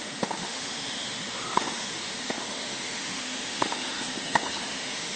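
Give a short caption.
Tennis ball being hit back and forth in a baseline rally, racquets including a Wilson K Blade Tour 93 strung with Solinco Tour Bite, with the ball bouncing on a hard court.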